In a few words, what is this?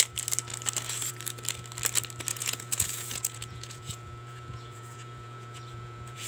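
plastic wrap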